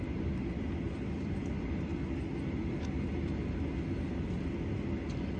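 Cabin noise of a Boeing 737-800 rolling on the runway: a steady, deep rumble from its CFM56 jet engines and wheels, even in level throughout.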